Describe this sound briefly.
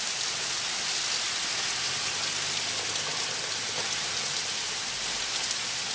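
Heavy thunderstorm downpour: dense, steady rain pounding on pavement and the ground.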